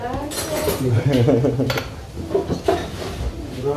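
Kitchen clatter: dishes and cutlery clinking a few times, sharp and brief, with people talking over it.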